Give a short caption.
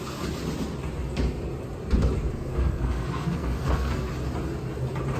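Framed glass sliding shower door rolled back and forth along its metal track, rumbling.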